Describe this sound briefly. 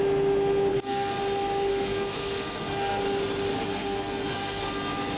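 FLDM F3 CNC router running, its spindle giving a steady high whine.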